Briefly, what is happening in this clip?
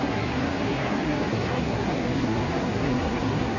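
Belt press running: a steady, loud machinery noise from its turning rollers and drive, with a low hum underneath.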